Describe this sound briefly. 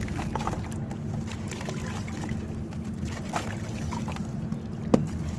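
Wet lumps of red dirt and cement squeezed and crumbled by hand in a plastic basin of muddy water: gritty crumbling with water dripping, trickling and sloshing.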